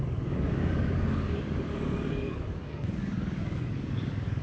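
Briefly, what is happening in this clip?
Busy street traffic: motorbike engines passing in a steady stream over a constant low rumble.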